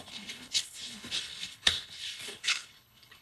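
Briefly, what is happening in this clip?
Craft knife slicing through a sheet of black board along a traced outline.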